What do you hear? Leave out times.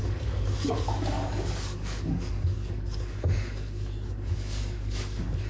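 Hands kneading soft shortcrust dough on a floured wooden worktop: quiet rubbing, pressing and squishing.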